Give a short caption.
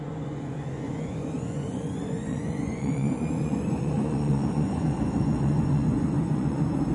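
Candy washing machine running with a steady low hum while water still sits in the drum.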